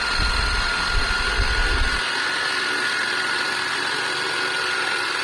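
Makita electric jigsaw running steadily with a high motor whine while its blade cuts lengthwise through a pine board. The low rattle of the blade chattering in the wood drops away a little over two seconds in, while the whine carries on.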